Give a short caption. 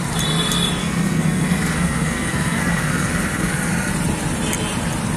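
Busy street traffic: motorcycle engines running steadily under a constant road noise.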